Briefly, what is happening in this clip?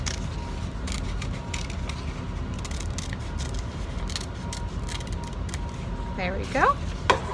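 Scissors cutting paper, a long run of short, irregular snips as a circle is cut out.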